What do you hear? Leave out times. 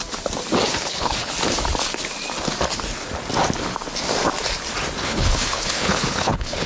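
Several people walking through dry fallen leaves and undergrowth, with leaf litter crunching underfoot and brush rustling in an irregular crackle.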